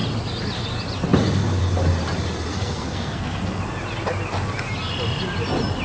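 Outdoor ambience: a steady low rumble, swelling briefly about one and a half seconds in and again near the end, with scattered faint bird chirps and a few soft knocks.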